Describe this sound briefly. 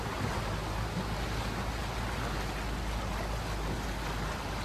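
Toyota Hilux wading through a deep flooded creek crossing: a steady rush of water as the bow wave splashes along the front and sides, over the vehicle's low rumble.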